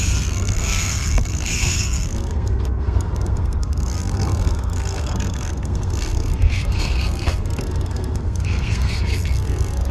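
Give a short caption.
Spinning reel being cranked to retrieve line.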